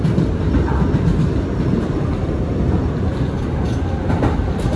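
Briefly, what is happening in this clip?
A Kawasaki R211A subway train running between stations, heard from inside the car: a steady rumble with wheels clicking over rail joints.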